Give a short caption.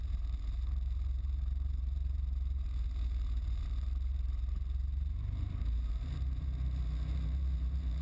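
Side-by-side UTV engine running under way, heard from inside the open cab, with a deep steady drone.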